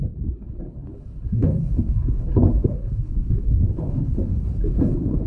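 Splash as the camera goes under the surface, then a steady muffled underwater rumble of moving water against the camera with faint crackling.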